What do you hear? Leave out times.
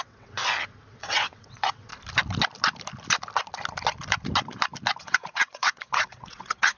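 Raw egg batter with chopped onion, green chilli and tomato being stirred in a bowl, the utensil scraping and clicking against the bowl.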